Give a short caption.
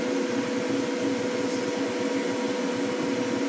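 Aquarium pump humming steadily, with an even hiss under it.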